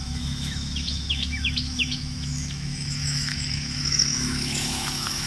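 Outdoor ambience: a steady high-pitched insect drone, with a run of short chirping bird calls about a half to one and a half seconds in, over a low rumble.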